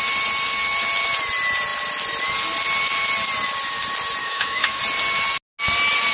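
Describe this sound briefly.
TIG welder arc on stainless steel.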